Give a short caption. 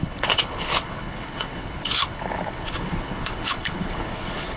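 Knife blade scraping and ticking against a scallop shell while shucking, cutting the adductor muscle free. It comes as scattered short, sharp scrapes and clicks.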